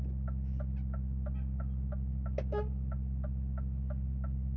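Truck's diesel engine idling with a steady low drone, inside the cab, and the hazard-light flasher ticking about three times a second.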